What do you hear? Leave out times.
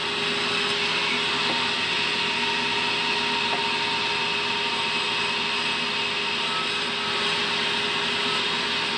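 Sawmill band saw running and ripping fibrous terap timber into planks: a loud, steady machine noise with a constant hum under it.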